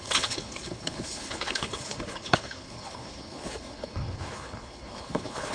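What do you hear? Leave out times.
Scattered clicks, knocks and clinks of a man climbing a ladder fixed to a pine trunk, with his climbing harness and metal gear rattling.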